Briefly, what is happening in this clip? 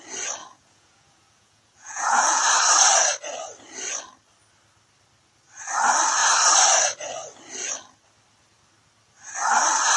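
Komodo dragon hissing.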